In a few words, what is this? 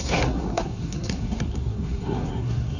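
puppy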